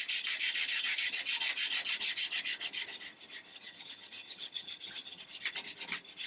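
Scotch-Brite abrasive pad scrubbed fast back and forth over a wooden rifle stock, about six hissing strokes a second, a little softer in the second half. The pad is lifting varnish that paint stripper has softened.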